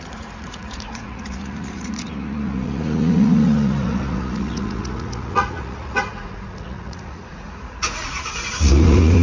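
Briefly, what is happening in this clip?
Two short beeps.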